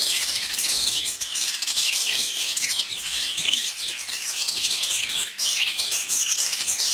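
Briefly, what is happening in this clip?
Budgerigars chattering in a cage: a steady, busy stream of high chirps and warbles.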